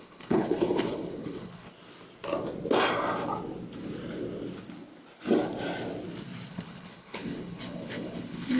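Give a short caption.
Shipping packaging being torn open and crinkled by hand, in irregular bursts of tearing and rustling broken by a few short pauses.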